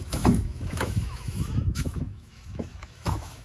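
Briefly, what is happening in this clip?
Rumble on the microphone and scattered light knocks and clicks as someone climbs into a car's driver's seat and handles the phone.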